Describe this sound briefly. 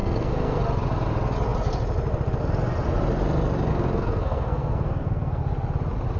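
Motorcycle engine idling steadily with a low, even rumble.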